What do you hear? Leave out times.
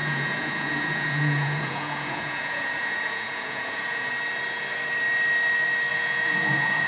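A CNC router's spindle runs steadily as the cutter mills decorative grooves into furniture door panels, a whine of several steady tones over a hiss.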